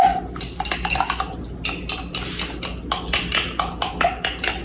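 A paintbrush being rinsed in a water cup to clean yellow paint out of it, its handle tapping and clinking irregularly against the cup.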